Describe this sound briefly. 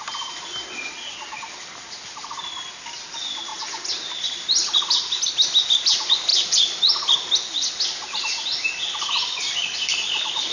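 Birds calling.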